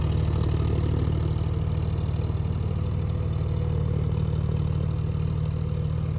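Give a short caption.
Diesel engines of two farm tractors, a John Deere and a Mahindra, running steadily under load as one tows the other through deep paddy-field mud.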